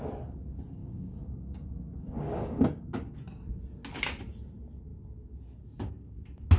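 Furrion RV oven door being opened and handled: a series of metal-and-glass clunks and rattles, the sharpest a little before the end.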